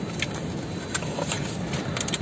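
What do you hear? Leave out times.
Irregular clicks and light plastic rattles as an aftermarket car stereo head unit, its plastic dash fascia and the wiring-harness plugs hanging from it are handled.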